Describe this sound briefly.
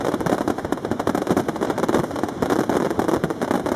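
Fireworks display: many aerial shells bursting and crackling in rapid, unbroken succession.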